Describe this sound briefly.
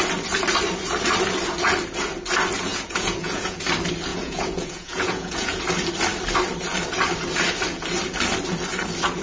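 Cow being milked by hand: milk squirting into a plastic bucket in quick, rhythmic jets.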